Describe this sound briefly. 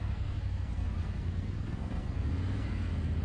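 Yamaha Ténéré 700's parallel-twin engine running while ridden, a steady low drone whose pitch dips and climbs again a few times.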